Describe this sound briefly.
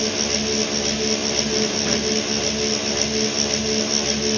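Dump truck's diesel engine running steadily, with a low regular throb and a constant high-pitched whine over the drone.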